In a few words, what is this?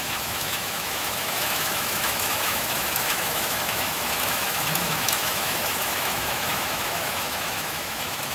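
rain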